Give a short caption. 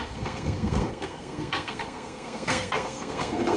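Side-loader garbage truck's diesel engine running while its automated arm lifts and empties wheelie bins.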